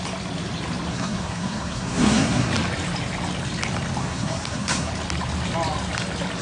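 Water running steadily from a garden hose, with a few sharp clicks in the middle and brief faint voices.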